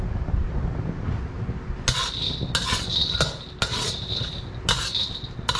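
Metal wok spatula scraping and knocking against a wok while stirring raw peanuts frying in a little oil. The strokes start about one and a half seconds in, roughly one every half to three-quarters of a second, each leaving a short metallic ring.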